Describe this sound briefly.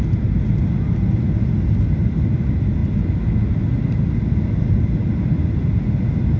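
Cabin noise inside a Boeing 737-800 on final approach: the steady deep roar of its CFM56 engines and the air rushing past the fuselage, heard from a seat over the wing.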